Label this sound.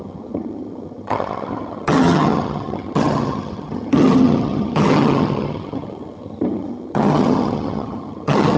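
basketball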